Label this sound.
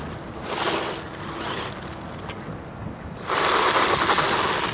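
RC car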